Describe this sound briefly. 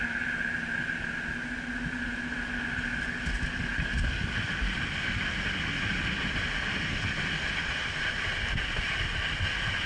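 Monte toboggan's wooden runners sliding down an asphalt road with a steady hissing scrape and rumble.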